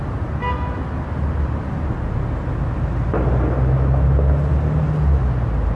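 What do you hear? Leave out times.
City street ambience.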